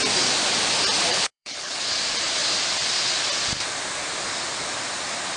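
A waterfall rushing steadily. The sound cuts out for a moment a little under one and a half seconds in, then carries on slightly quieter.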